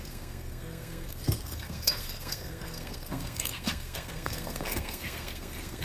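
A small dog and a cat play-fighting on carpet: scuffling and irregular knocks, with collar tags clinking now and then.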